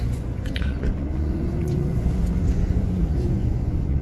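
A car driving slowly, heard from inside the cabin: a steady low rumble of engine and tyres, with a faint hum rising slightly in pitch through the middle and a few light clicks near the start.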